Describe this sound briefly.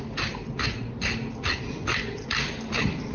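Hand-twisted pepper mill grinding black peppercorns.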